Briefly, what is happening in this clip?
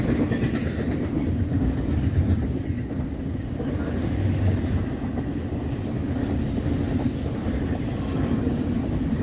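Double-stack intermodal container train passing: a steady rumble and rattle of the well cars and their wheels running over the rails, with no horn.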